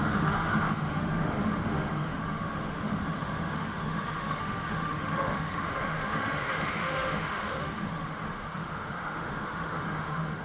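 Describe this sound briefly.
Yamaha motorcycle engine running steadily at road speed, with wind and road noise and surrounding traffic.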